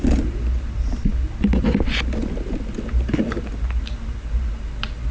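Irregular taps, clicks and rubbing from a small squishy toy being handled close to the microphone, over a low steady hum. The loudest knocks come about a second in and again about one and a half seconds in.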